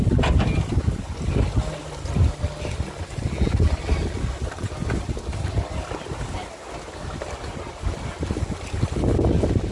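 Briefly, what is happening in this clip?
A large herd of wildebeest running and plunging into a river: hooves thudding, water splashing and animal calls, over steady herd noise, with wind gusting on the microphone.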